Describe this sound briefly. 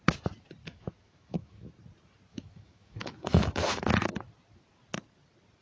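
Handling noise close to a tablet's microphone: scattered clicks.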